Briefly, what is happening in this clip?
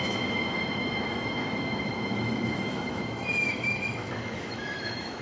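E231-1000 series electric commuter train rolling slowly as it brakes to a stop, with a high steady squeal over the running noise; both fade as the train slows.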